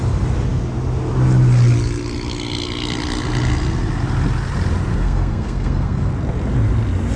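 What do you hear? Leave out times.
Busy city avenue traffic: diesel city buses, one an articulated bus close by, running and moving off, with cars passing. The engine sound swells and fades several times as vehicles go by.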